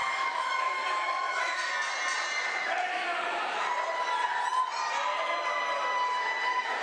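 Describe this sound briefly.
Spectators at a wrestling show yelling and cheering, many voices overlapping throughout.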